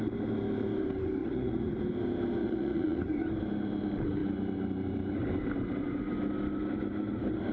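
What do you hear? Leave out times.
Motorcycle engine running at road speed with wind rushing over the bike, heard from a camera mounted on it. The engine pitch slowly falls and rises, with a few brief dips in level along the way.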